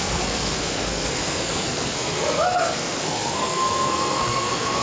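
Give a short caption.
Waterfall rushing steadily into its plunge pool.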